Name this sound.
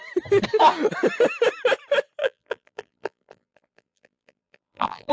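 laughter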